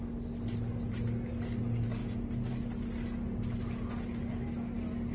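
Bus engine running with a steady low hum and drone, heard from inside the upper deck as the bus moves slowly, with a few light rattles and clicks. The sound cuts off abruptly near the end.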